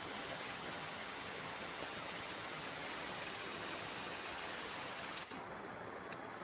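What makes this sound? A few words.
cricket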